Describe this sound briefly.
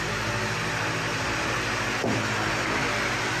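A fan running steadily with a constant whir and hum.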